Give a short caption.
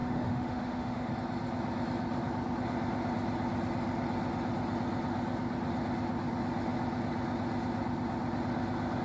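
Diesel train engine idling steadily at a standstill, ready to depart.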